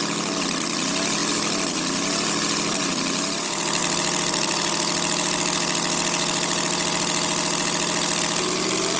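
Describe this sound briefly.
Racing car engines running at idle, the pitch wavering slightly.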